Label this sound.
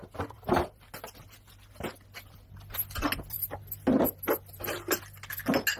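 spice jars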